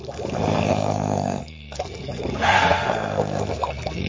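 Hot tub water bubbling and gurgling, swelling louder twice.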